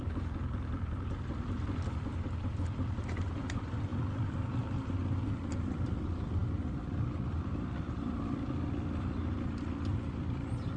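Outboard motor of a small skiff running steadily while the boat moves along: an even, low-pitched sound with no change in speed.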